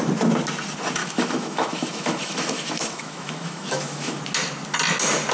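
Irregular light clicks and knocks of a plastic headlight housing being handled into place while its mounting screws are started by hand.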